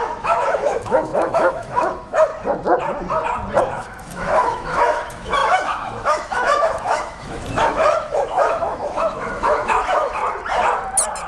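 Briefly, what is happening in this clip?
Many dogs barking and yapping at once, a continuous din of overlapping barks with no let-up.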